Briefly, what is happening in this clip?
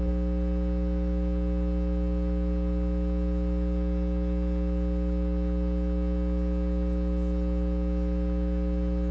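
Steady electrical mains hum in the audio feed, a low buzz with a stack of overtones and a faint rapid flutter in its lower part.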